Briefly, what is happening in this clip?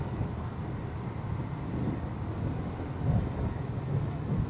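Motorcycle engine running while riding in city traffic, with the rumble of surrounding vehicles.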